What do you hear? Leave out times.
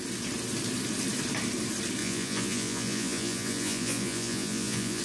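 Squid frying in oil in a pan, a steady sizzle, with a few faint clicks.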